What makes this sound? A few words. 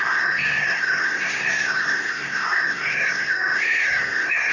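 birds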